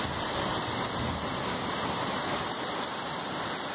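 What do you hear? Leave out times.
Heavy downpour of rain, a dense steady hiss.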